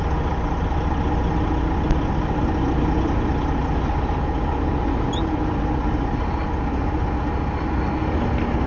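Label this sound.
truck engine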